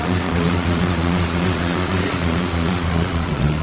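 Engine of a home-built off-road prototype buggy running steadily, loud and close.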